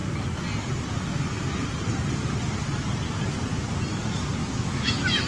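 Steady low rumble, with a short, high-pitched squeal from a young macaque near the end.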